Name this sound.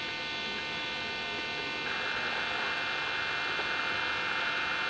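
buzz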